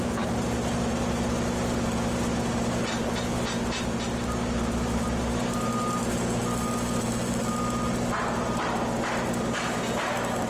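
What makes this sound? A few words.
diesel engine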